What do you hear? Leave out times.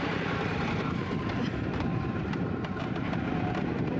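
Engine of a small farm cart hauling a load of rice sacks, running steadily with a rapid low chugging as the cart drives off.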